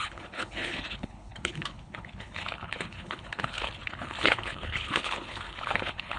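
Clear plastic courier bag crinkling and tearing as hands pull it open, an irregular run of crackles and rustles.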